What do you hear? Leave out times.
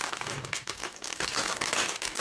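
Thin clear plastic wrapping crinkling as it is handled and pulled off a stack of paperback books, in irregular bursts with a couple of short pauses.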